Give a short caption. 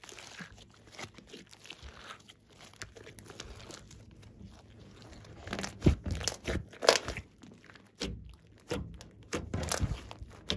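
Glossy slime mixed with clay being kneaded, stretched and pressed by hand, giving irregular sticky clicks and pops as air pockets burst.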